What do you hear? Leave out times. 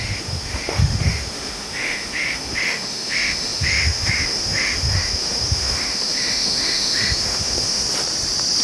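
Insects in a hillside forest.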